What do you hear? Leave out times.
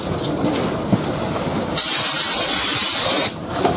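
Compressed-air spray gun (3M Performance, 1.4 mm tip at 15–19 psi) spraying clear coat in trigger-pulled passes: four bursts of loud hiss.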